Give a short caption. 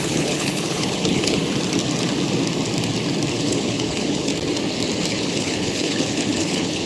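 OO gauge model goods train of wagons rolling past on its track: a steady, continuous rumble and clatter of small metal wheels on rail.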